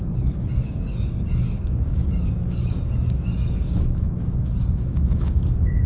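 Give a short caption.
Small songbirds chirping and calling over and over, many short high notes overlapping, over a steady low outdoor rumble with a faint hum.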